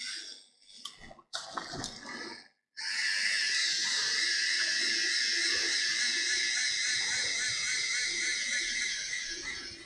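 MYNT3D 3D pen's small feed motor running as it pushes PLA filament out of the hot nozzle, giving a steady whirring hiss that starts suddenly about two and a half seconds in. Before it there are only a few faint clicks of handling.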